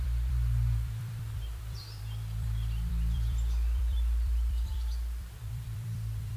ouren, bridge, our
Under a small bridge that crosses the border river Our. The sound of the mellow water flow reflecting under the bridge architecture. Low water on a hot and mild windy summer evening.
Project - Klangraum Our - topographic field recordings, sound objects and social ambiences